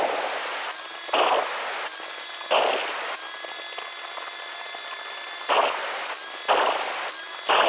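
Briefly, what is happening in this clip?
Electric wet tile saw running with its water feed on, its blade cutting thin slabs of clay brick into small pieces. The cutting load comes in surges.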